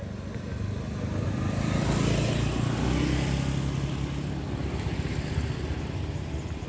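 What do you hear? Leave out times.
Motor scooter passing close along a paved lane.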